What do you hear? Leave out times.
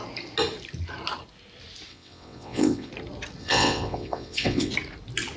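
Fork clinking and scraping against a bowl during a meal, with chewing, in scattered short clicks.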